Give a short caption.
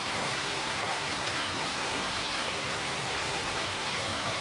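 Water of a small stream splashing over low rocky cascades, a steady rushing hiss.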